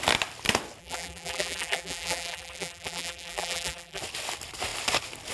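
Clear plastic bag crinkling and rustling in irregular crackles as it is handled.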